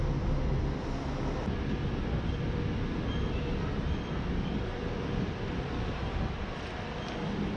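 Steady low rumble of idling diesel coach engines, with a hum that fades about half a second in and leaves a duller rumble.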